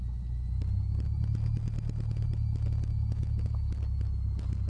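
Cessna 172's piston engine and propeller running at low taxi power, heard from inside the cockpit as a steady low drone that grows a little louder about a second in. Many small clicks and rattles run through it.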